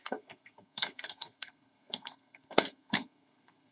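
Computer keyboard keys clicking in short, irregular runs as a number is typed in, close to a desk microphone.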